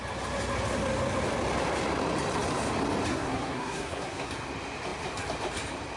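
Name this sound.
train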